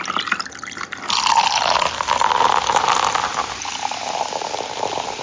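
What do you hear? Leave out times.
Sparkling water poured from a bottle into a tall glass of ice.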